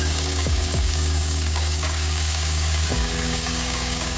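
Hot ghee in an aluminium kadai sizzling steadily as chopped green beans and carrots are added to fry.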